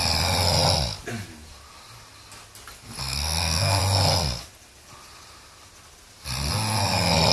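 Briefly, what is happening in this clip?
A man snoring in deep sleep.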